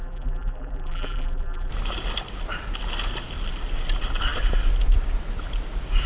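Water splashing and sloshing against a kayak hull as a hooked little tunny (bonita) thrashes at the surface alongside, in several short bursts, over a steady low wind rumble on the microphone.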